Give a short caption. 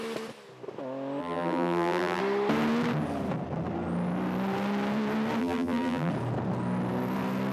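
Tuned Nissan Skyline GT-R's RB26DETT twin-turbo straight-six at full throttle, pulling up through the gears. The revs climb, drop at a shift, and climb again.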